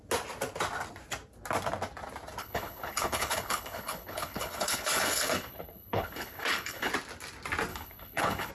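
A Funko Pop figure being taken out of its cardboard box and clear plastic insert: an irregular run of crackles, clicks and rustles of cardboard and plastic, with a few louder snaps.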